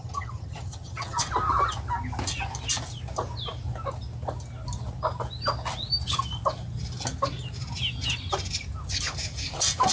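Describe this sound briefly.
A flock of young chickens clucking softly as they peck and scratch for food on dirt, with many short ticks of pecking and a couple of high, falling calls.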